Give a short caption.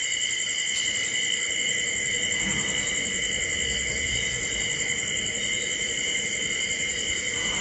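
Night chorus of crickets and other insects: a steady, high-pitched trilling.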